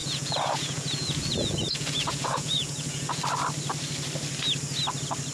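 Domestic chicks peeping in quick, repeated high chirps, with a hen giving a few low clucks among them.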